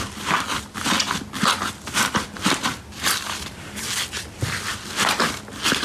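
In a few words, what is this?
slime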